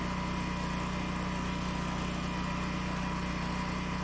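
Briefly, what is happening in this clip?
An engine running steadily at a constant speed, with a low hum and a high whine over it.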